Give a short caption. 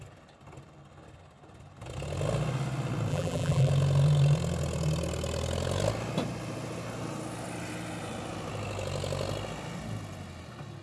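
Belarus tractor's diesel engine working hard under heavy load as it drags a full sugarcane trolley through sand.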